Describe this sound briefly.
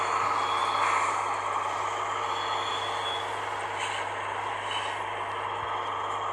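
PIKO model SM42 diesel shunter's sound decoder playing the running diesel engine through the model's small speaker.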